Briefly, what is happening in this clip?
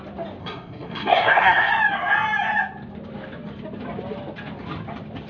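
Roosters crowing.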